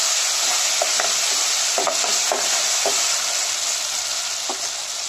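Sliced onions and ginger-garlic paste sizzling in hot oil in an aluminium pressure cooker, stirred with a spoon that scrapes and taps against the pot a few times. The stirring stops partway through, and the sizzle carries on a little quieter.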